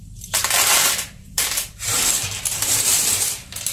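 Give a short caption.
Plastic keycaps from a Razer Cyclosa membrane keyboard clattering as handfuls are scooped up and dropped into a plastic bowl. The clatter comes in repeated bursts with short pauses between them.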